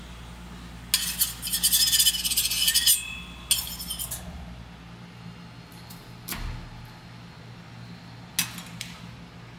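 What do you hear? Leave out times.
Metal utensils clinking and scraping, most likely ice cream spatulas working on a steel cold plate.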